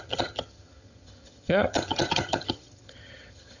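A few quick light clicks as a rag is pressed down on the spring-loaded pump plate of an alcohol dispenser, drawing isopropyl alcohol up into the dish.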